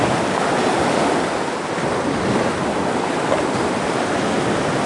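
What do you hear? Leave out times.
Small waves washing gently onto a sandy beach along the water's edge.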